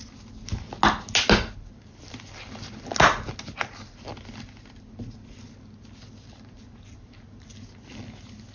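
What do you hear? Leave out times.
Gloved hands handling and opening a leather-look watch box.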